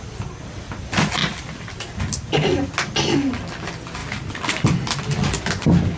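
Sheet of drawing paper rustling and crinkling as it is handled, with a few sharp crackles among quieter rustles.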